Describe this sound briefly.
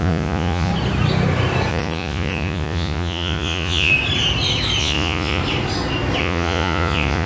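Chickens calling.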